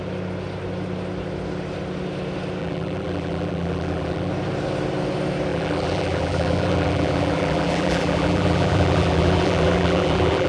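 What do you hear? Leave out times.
DD51 diesel-hydraulic locomotive's engines running with a steady drone as it hauls a container freight train, growing steadily louder as it approaches.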